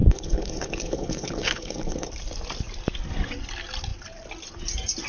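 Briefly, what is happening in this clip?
Water splashing and dripping as cut carp pieces are tipped with their rinse water from a steel bowl onto a bamboo tray.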